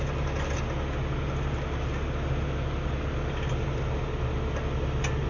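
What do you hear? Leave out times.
Heavy truck engine idling steadily.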